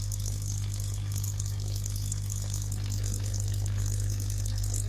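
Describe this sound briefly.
A coffee machine's electric hot-water pump running, with a steady low hum, while water hisses and splashes as it is pumped into a container.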